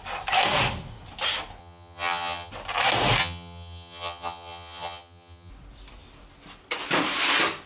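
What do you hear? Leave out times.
A staple gun fires staples through foam rafter vent baffles into the roof sheathing.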